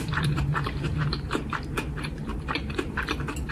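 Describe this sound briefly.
Close-up crunching and chewing of a sugar-topped, panko-crusted fried Korean corn dog: a dense, irregular run of crisp crackles as the crust is bitten and chewed.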